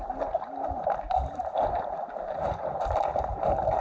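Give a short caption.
Water gurgling and sloshing around the camera, with irregular knocks and low rumbles that swell and fade.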